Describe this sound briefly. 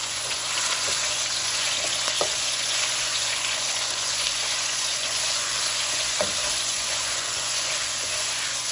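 Seasoned chicken pieces frying in hot oil with garlic, a steady sizzle. A wooden spoon stirs, scraping and tapping against the pan with small clicks.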